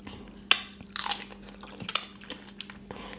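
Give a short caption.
Close-miked eating by hand: wet chewing, lip smacks and finger licking over a meal of rice soaked in kadhi. Short sharp clicks and smacks come all through, with a few longer hissy slurps in between.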